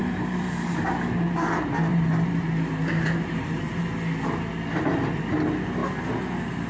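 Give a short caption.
Hydraulic excavators' diesel engines running steadily.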